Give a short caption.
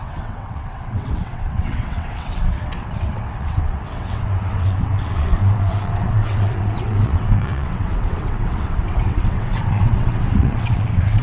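Outdoor ambience while walking along a grassy path: soft footsteps and rustle.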